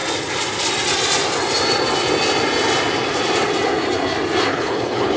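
Jet noise from a U-125A search-and-rescue jet's twin rear-mounted turbofans as it flies past in a banking climb. A steady rush grows louder about half a second in, with a faint high turbine whine over it.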